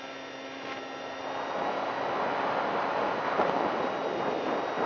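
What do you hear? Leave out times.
Airflow rushing and buffeting over the onboard camera of a Bixler electric RC plane in gusty flight, with a faint steady whine of its electric motor and propeller underneath.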